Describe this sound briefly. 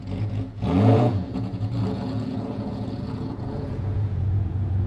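Ferrari F40 racing car's twin-turbo V8 revving.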